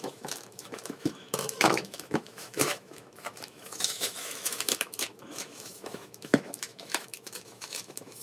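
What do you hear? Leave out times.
A Priority Mail package being opened by hand: its paper and plastic wrapping crinkling and tearing in irregular crackles and short rips.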